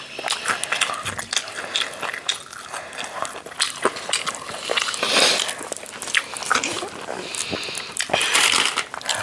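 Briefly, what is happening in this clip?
Close-up mukbang eating sounds of crispy fried chicken and a soft bread roll: irregular crunches, mouth clicks and chewing.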